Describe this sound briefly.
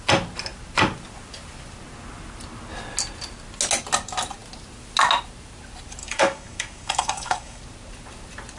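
Irregular sharp clicks and taps as a Bosch front-plate distributor is worked by hand into its seat on a Ford Model T engine's front timing cover, with quiet gaps between the knocks.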